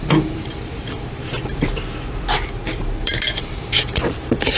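Hand tools clinking and scraping against the metal fittings at the base of a gas water heater: a scatter of sharp clicks and knocks, loudest about three seconds in.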